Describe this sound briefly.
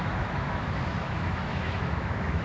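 Steady hum of road traffic, with low engine tones that slowly come and go as vehicles pass.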